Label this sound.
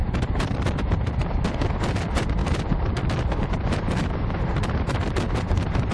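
train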